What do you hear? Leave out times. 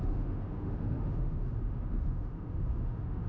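Steady low rumble of a 2024 Audi A3 Sportback 1.5 TFSI on the move: tyre and engine noise from its turbocharged four-cylinder petrol engine.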